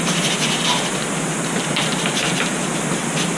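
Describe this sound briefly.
Paintbrush scrubbing acrylic paint onto the surface of a painting.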